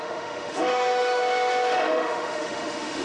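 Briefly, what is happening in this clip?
BNSF diesel locomotive's multi-chime air horn sounding two long blasts, a shorter one and a long one, the standard grade-crossing signal.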